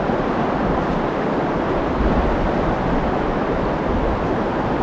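Steady rushing of a fast-flowing river current.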